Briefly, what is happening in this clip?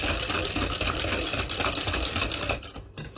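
Wire balloon whisk beating eggs and sugar in a glass mixing bowl: fast, steady clattering of the wires against the glass.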